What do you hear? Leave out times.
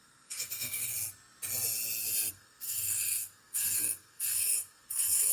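Small wire wheel on a Dremel rotary tool brushing the serrated edge of a Cutco Double D knife in about a dozen short scratchy passes with brief pauses between them, knocking the sharpening burr back to the other side of the edge.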